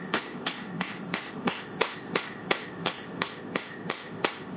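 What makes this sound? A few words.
hammer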